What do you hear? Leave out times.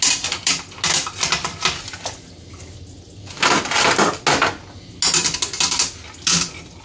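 Cooked crab and lobster shells clattering against a wire skimmer, an aluminium stockpot and a foil pan with a wire rack as the boiled seafood is lifted out: a steady run of light clicks and knocks, with a few longer, louder rattles.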